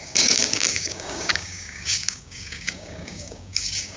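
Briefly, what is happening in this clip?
Paper trading cards being handled: cards sliding, flicking and tapping against each other in short irregular bursts.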